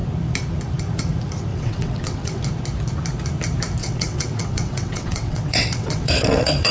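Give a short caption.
Metal fork beating eggs and grated pecorino romano in a glass bowl.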